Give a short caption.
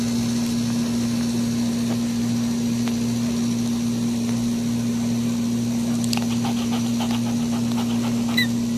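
Steady low electrical hum, with newborn puppies nursing.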